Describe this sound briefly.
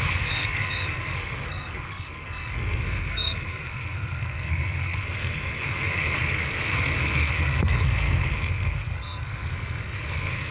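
Airflow buffeting the harness-mounted camera's microphone in flight under a paraglider, a steady rushing that swells and eases.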